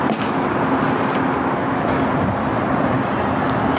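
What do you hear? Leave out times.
Steady noise of heavy traffic.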